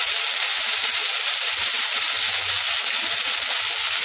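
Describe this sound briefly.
Sprouted mung beans and sliced bell peppers sizzling in a little hot sunflower oil in a non-stick wok: a steady hiss with fine crackles.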